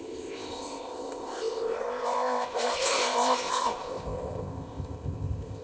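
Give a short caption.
Losi RC car's engine buzzing.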